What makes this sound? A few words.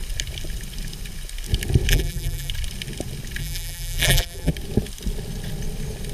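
underwater water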